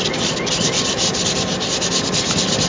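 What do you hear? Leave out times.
Paintbrush bristles dabbing and scrubbing paint onto paper in short, repeated strokes, faint.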